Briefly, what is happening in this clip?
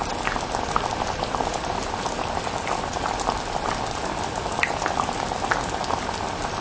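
Pot of chilli bubbling steadily as it cooks, with many small pops throughout.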